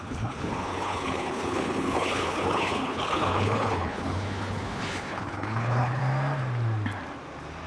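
Off-road 4x4 engine revving as the vehicle climbs a muddy slope, the pitch rising and falling twice, the second rev about two-thirds of the way through the longest.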